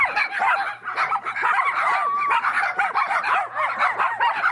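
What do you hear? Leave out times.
Several poodles barking and yapping over one another almost without a break.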